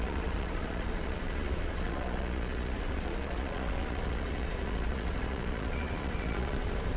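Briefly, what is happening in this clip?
Renfe class 269 electric locomotive hauling a train in towards the platform, heard at a distance as a steady rumble.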